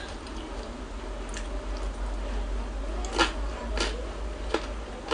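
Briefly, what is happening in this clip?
Close-miked chewing of crispy fried rice crust.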